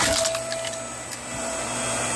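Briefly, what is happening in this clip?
Split firewood knocking as pieces are set down on a stack.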